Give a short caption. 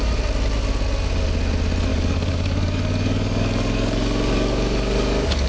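Yamaha XSR700's CP2 parallel-twin engine through an SP Tadao Power Box Full RS full exhaust under way. The engine note climbs steadily.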